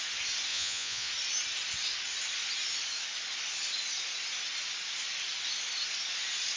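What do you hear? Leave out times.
A huge migrating flock of small birds calling all at once overhead, massed into a steady high-pitched chatter that sounds almost like a hiss.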